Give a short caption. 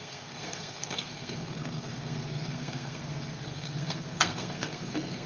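Sabudana pakoras deep-frying in a kadai of oil, a steady sizzle, with a metal slotted spatula clicking and scraping against the pan as the fritters are turned.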